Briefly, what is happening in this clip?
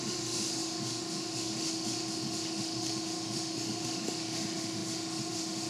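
Automatic car wash heard from inside the car: a steady hiss of water spraying on the glass and cloth wash strips rubbing over the hood, under a steady machine hum.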